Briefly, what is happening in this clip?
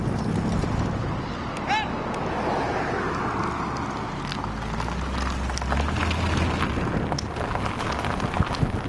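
Outdoor city street noise: traffic and people's voices mixed together.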